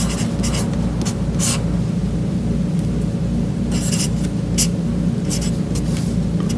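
Felt-tip marker writing numbers and drawing a line on paper, in several short scratchy strokes with pauses between them, over a faint low hum.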